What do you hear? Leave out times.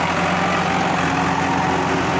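Diesel tractor engines working under load while dozing soil: a New Holland TS90 with a front blade, with a Kubota tractor working nearby, in a steady, loud engine drone.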